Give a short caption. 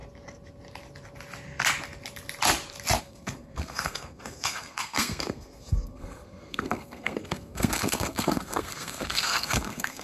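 Hands handling a plastic Nerf blaster and its magazine: scattered sharp plastic clicks and bursts of rustling.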